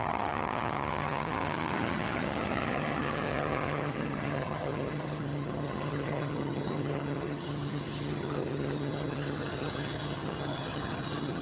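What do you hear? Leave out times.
Formation of F-16 fighter jets flying overhead, their jet engines making a loud, steady rush.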